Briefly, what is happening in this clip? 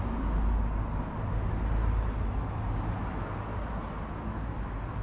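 Road traffic on a town street.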